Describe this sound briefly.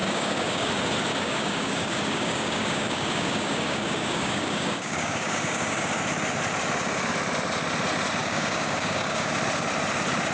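Engine-driven rice thresher with a shaking sieve running steadily: a continuous, even mechanical noise.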